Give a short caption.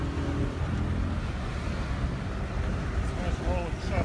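Car engine and road noise heard from inside the cabin while driving in highway traffic.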